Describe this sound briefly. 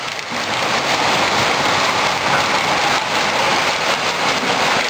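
Model trains running on a toy train layout: a steady rattle of metal wheels on the track.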